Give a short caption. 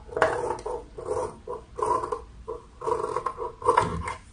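Scissors snipping through black fabric, trimming the excess beyond a machine-stitched seam, in three runs of quick short cuts with pauses between them.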